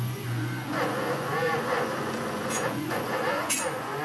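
NEMA 34 stepper motors on a TB6560 driver running a G-code job, their whine sweeping up and down in pitch as the axes speed up and slow down. A low steady hum comes first, and two sharp clicks come near the end.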